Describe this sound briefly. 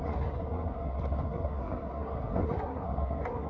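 Alstom Citadis X05 light rail tram running and picking up speed.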